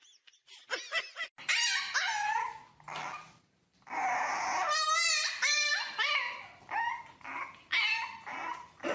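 A dog yipping and whining: a string of short, high calls that bend up and down, starting about one and a half seconds in, with one drawn-out wavering call about halfway through.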